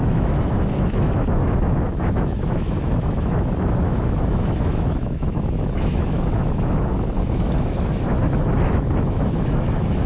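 Steady wind rush on the microphone from a mountain bike descending at speed, over knobby tyres rolling on dirt and rock, with a few faint knocks from the bike on bumps.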